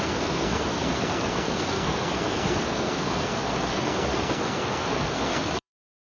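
Rushing white water: a steady, even noise that cuts off suddenly near the end.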